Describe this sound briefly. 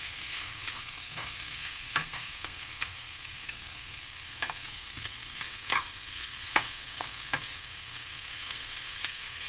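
Clams, pork and vegetables sizzling in a frying pan, with a spatula scraping and clicking against the pan as they are stirred.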